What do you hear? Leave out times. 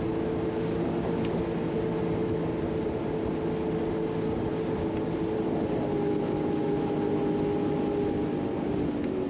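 Sea-Doo GTX 170 personal watercraft's three-cylinder four-stroke engine running steadily at cruising speed, with wind on the microphone.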